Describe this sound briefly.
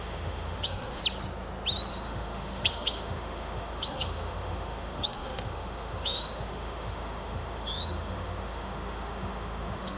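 Shepherd's whistle commands to a working sheepdog: a run of short, sharp high whistle notes, some rising and falling, some held briefly before dropping.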